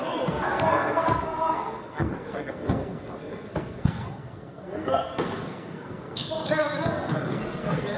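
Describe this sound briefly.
Basketball bouncing on a hardwood gym floor.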